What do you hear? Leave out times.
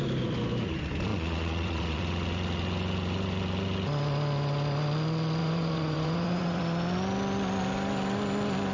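Off-road vehicle engines revving hard, the pitch rising and falling as they accelerate and shift.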